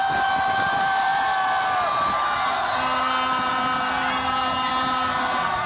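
Long, steady horn blasts over a loud cheering crowd: one held note for about two and a half seconds, then several horns sounding together from about two and a half seconds in.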